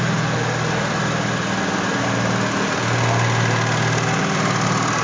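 Engine of a small classic Honda car running at low revs as it creeps forward at walking pace, a steady small-engine note.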